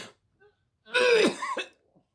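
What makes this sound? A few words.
cough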